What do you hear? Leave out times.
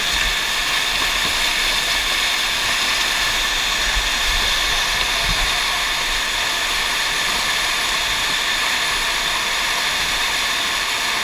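A motorboat running steadily under way.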